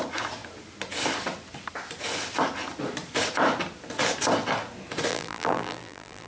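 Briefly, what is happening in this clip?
Kitchen knife chopping an onion on a plastic cutting board.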